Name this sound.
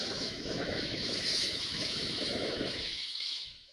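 river rapids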